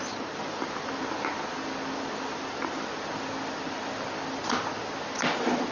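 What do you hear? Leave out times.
Mini plastic speed-stacking cups clacking against each other and tapping down on a wooden tabletop as they are stacked up and collapsed back down.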